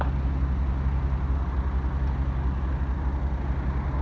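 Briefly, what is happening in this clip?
A motor vehicle's engine idling: a steady low drone that fades slightly.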